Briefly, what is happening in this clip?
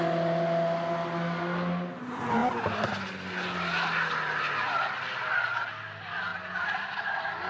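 Single-turbo Toyota GT86's flat-four engine revving hard, its pitch climbing and falling again and again as the car drifts, with tyres skidding.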